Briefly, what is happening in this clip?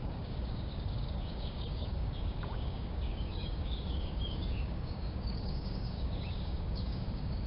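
Birds chirping and twittering in short, high calls over a steady low noise.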